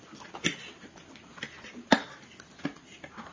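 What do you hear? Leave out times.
Eating sounds: metal forks clicking and scraping against ceramic plates.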